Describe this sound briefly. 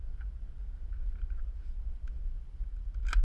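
Wind buffeting the microphone as a steady low rumble.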